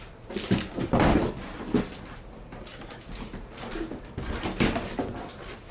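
Cardboard monitor packaging being handled: scrapes, rustles and knocks as the carton is pulled apart and the inner box is lifted out, with the loudest knock a little over a second in.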